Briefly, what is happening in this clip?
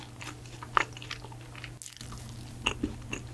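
Close-miked biting and chewing of Lab Nosh protein cookies: many small crisp crunches and crumbly clicks over a steady low hum.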